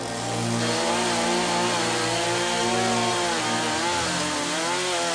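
Small chainsaw cutting through a fallen tree trunk, its engine pitch wavering up and down as the chain works under load.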